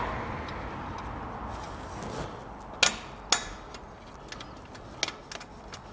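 Two sharp metallic clicks about two and a half seconds in, then lighter ticks and clinks, as a steel exhaust pipe section and its bolts are worked into place by hand under a car, over a faint background rush that fades early on.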